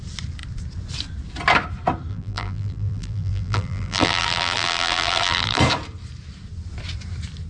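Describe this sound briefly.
Hand-tool work on a small engine's sheet-metal heat shield: scattered metallic clicks, clinks and knocks as screws are fitted and driven.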